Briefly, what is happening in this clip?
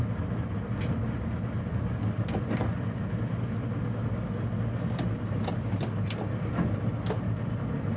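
Boat engine running steadily at low speed, a continuous low hum, with a few short sharp clicks scattered through it.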